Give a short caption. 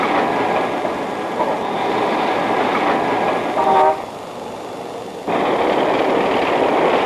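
Steady clattering of running machinery on an old film soundtrack.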